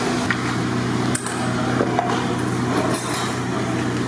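Steady low machine hum under a busy outdoor kitchen, with a few clinks and knocks of a ladle against large metal cooking pots.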